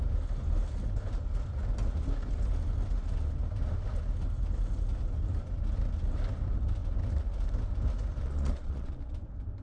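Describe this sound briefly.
Mercedes-Benz Sprinter City 45 minibus driving.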